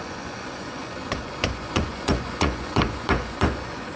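Steady hiss of a gas torch flame, then about a second in, eight light metal taps, evenly spaced at about three a second and growing louder: a small hammer tapping a heated steel spring coupon into shape.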